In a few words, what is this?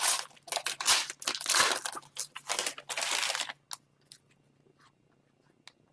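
card pack wrapper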